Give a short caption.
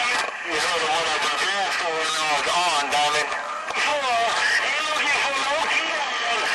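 A voice received over a CB radio transceiver's speaker, with a constant hiss of static beneath it.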